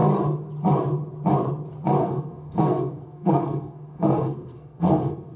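Male lion roaring: a bout of about eight short, grunting calls, roughly one every 0.7 s, spaced slightly wider as it goes on and fading on the last one.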